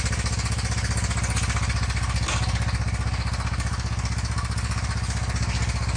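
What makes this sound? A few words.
motorcycle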